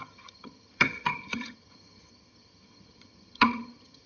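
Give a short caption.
Wet sounds of a soapy puppy being bathed over a kitchen sink: faint squishing and dripping.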